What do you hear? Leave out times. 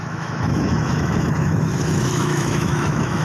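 Small motorcycle engine running as it rides along a road.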